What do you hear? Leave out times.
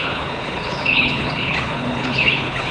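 Woodland songbirds chirping and singing, many short calls and trills overlapping throughout, over a low drone that comes and goes in the background.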